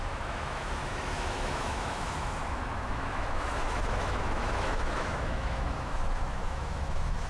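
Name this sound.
traffic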